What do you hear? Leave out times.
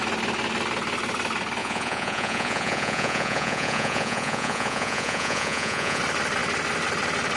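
John Deere GearPro tractor's diesel engine idling steadily, turning a belt-driven air compressor fitted to fill an air-horn tank.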